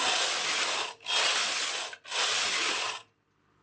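Domestic knitting machine carriage pushed back and forth across the metal needle bed three times, knitting three straight rows. Each pass is a steady rasping whir lasting about a second, with a brief pause at each turn, and it stops a little after three seconds in.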